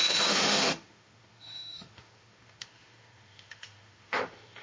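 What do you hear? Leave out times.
Cordless drill driving screws into OSB to fix a solar charge controller to the board.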